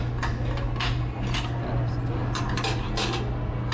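Plates and bowls clinking and knocking on a table as a server sets down dishes, a series of sharp clinks over a steady low hum.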